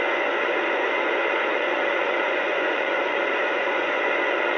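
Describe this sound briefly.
CB radio receiver on AM, tuned to 27.285 MHz (channel 28), putting out a steady hiss of static and band noise through its speaker. A few faint steady tones sit under the hiss.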